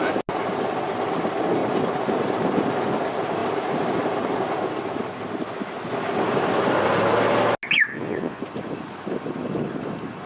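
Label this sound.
boat engine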